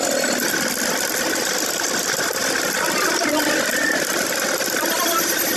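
Vertical cylinder boring machine running steadily, its spindle turning in the bore of a Honda CG 125 cylinder as it cuts.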